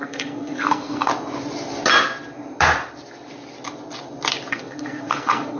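Eggshells cracking as eggs are broken by hand into a bowl of flour: a few light crackles, then two sharp cracks close together about halfway through.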